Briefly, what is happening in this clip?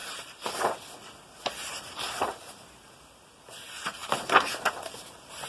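Paper pages of a colouring book being turned one after another.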